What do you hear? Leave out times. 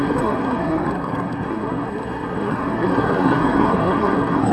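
Wind rushing past a small foam RC airplane with its electric motor off.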